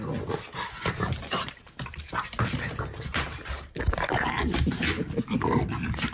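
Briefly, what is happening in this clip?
Two French bulldogs snorting in rapid, irregular bursts as they tussle over a strip of painter's tape, sounding like little pigs.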